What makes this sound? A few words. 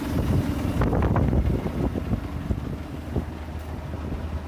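truck engine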